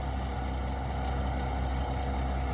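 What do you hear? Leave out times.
John Deere 9560 WTS combine harvester's diesel engine idling.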